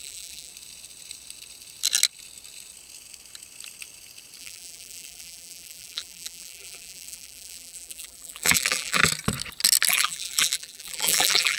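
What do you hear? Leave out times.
Water noise and knocks heard through a submerged fishing camera's housing.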